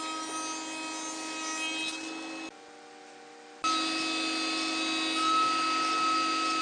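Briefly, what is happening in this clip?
Spindle shaper running with a steady whine while its cutter shapes a moulding profile along wooden strips fed past it by a roller power feeder.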